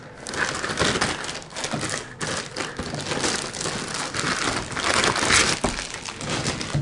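Thin plastic bag crinkling and rustling irregularly as a router is pulled out of it and unwrapped by hand, loudest about five and a half seconds in.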